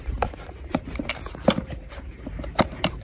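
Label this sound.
plastic battery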